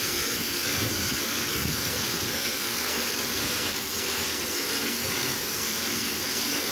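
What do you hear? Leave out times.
Dump truck tipping a load of gravel: a steady rushing hiss of stones sliding out of the raised tipper body, with the truck's engine running underneath.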